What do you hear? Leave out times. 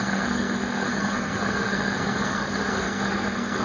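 Steady airliner cabin noise while taxiing: jet engines running at low power and the cabin air system hissing.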